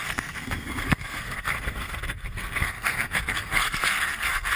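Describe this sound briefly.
Loud rushing and scraping of snow over a camera strapped beside an inflated avalanche airbag as it tumbles through moving snow, with many sharp knocks.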